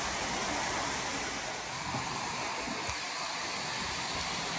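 Steady rush of water falling and spraying from water-park play fountains and an artificial rock waterfall, with one short knock a little past halfway.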